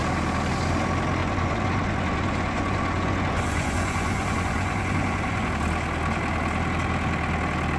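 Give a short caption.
Diesel engine of an old JCB 3DX backhoe loader running steadily while it works its backhoe loading crushed stone.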